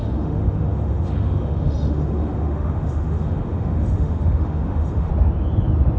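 Small birds chirping now and then, short high notes over a steady low rumble that grows a little louder near the end.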